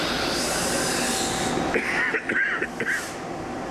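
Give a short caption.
Steady mechanical hum of a running Okuma MC-50H horizontal machining center.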